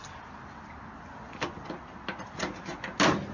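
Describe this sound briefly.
Loose metal screws and driver bits rattling in a plastic bowl, with scattered clicks and knocks from handling.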